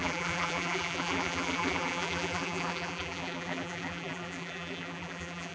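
A large bus engine running close by, a steady low drone with traffic noise, slowly fading.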